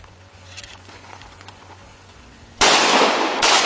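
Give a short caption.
Four gunshots from a long gun.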